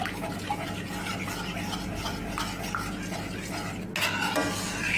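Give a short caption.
A metal spoon stirs and scrapes a thick white flour sauce in a steel pan, with small clicks of the spoon against the metal.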